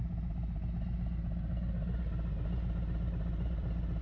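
Harley-Davidson Milwaukee-Eight 114 V-twin running at idle through TAB Performance Zombie slip-on mufflers: a steady, loud, deep exhaust rumble.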